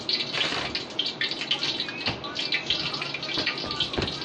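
Hands working soft bun dough on a metal worktable: irregular soft taps, rubbing and handling noises, with a few firmer knocks on the table near the end.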